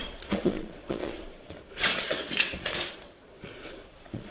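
Footsteps on a floor strewn with broken plaster and rubble, with the rifle and gear knocking and rattling: an irregular run of scuffs and clatters that grows quieter near the end.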